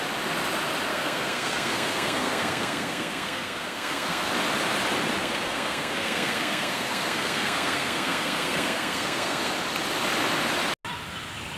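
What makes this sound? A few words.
surf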